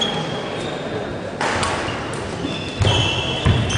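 Badminton rally echoing in a sports hall: sharp racket strikes on the shuttlecock about every one and a half seconds, and players' court shoes squeaking on the floor, the squeaks loudest near the end.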